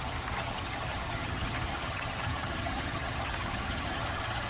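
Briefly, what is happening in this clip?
Steady rain falling on a creek's still water and the leafy trees around it: a continuous hiss with scattered louder drops ticking close by.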